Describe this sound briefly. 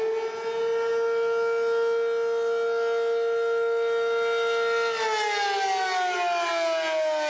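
ACA P-15 rotating outdoor warning siren sounding the attack signal.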